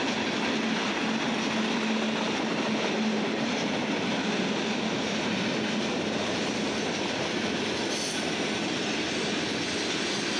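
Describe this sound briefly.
Freight train of tank cars and covered hopper cars rolling past: steady, unbroken noise of steel wheels on rail.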